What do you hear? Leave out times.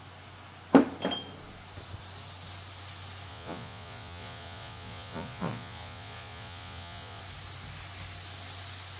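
Wet grated vegetables sizzling gently in a stone-coated frying pan while a wooden spatula stirs them, knocking against the pan now and then.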